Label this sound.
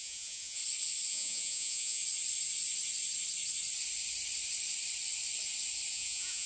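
cicadas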